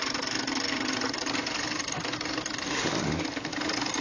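Small stepper motor turning a sonar sensor back and forth through Lego gears, a steady hum.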